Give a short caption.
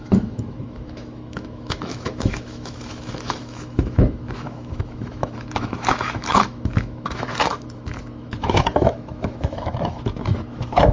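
Cardboard trading-card hobby boxes being handled, shifted and set down on a table.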